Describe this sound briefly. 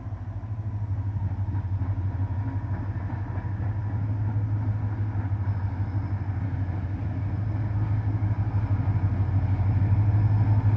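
EMD GT26CU-2 (DE11A) diesel-electric locomotive with its V16 two-stroke diesel running as it approaches and passes, its drone growing steadily louder.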